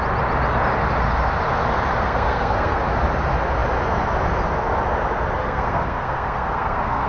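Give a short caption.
Steady outdoor background rush with a fluttering low rumble, and a few short bird calls.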